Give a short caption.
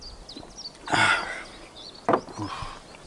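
Knife chopping on a wooden cutting board: a handful of sharp, spaced knocks.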